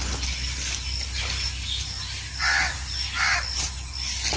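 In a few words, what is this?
crow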